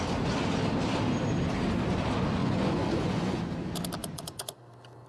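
Freight train rolling past, a steady rumble of wheels on the rails. About three and a half seconds in it gives way to a quick run of computer keyboard keystrokes.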